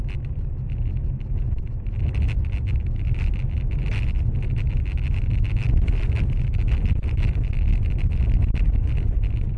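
Car driving on a snowy highway, heard from a dashcam inside the cabin: steady low road and engine rumble, with many sharp clicks and rattles throughout.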